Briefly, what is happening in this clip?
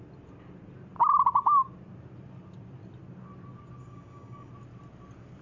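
Zebra dove (perkutut) singing.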